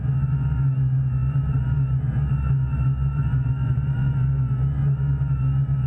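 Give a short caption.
Quadcopter's electric motors and propellers whining steadily in flight, heard from the GoPro mounted on the aircraft: a loud low hum under higher tones that waver slightly up and down in pitch.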